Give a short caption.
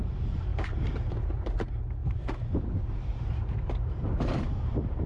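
Forklift engine running steadily, with a series of sharp metallic knocks and clanks over it.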